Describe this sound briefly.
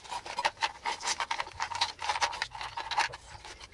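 Clicks, scrapes and rustling of hands and a screwdriver working a motorcycle license plate holder's plastic housing and its wiring, prying cable clips loose and pulling cables through.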